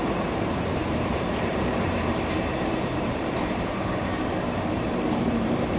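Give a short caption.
A passenger train of New Generation stainless-steel coaches rolling past on the track, its wheels making a steady rumble on the rails.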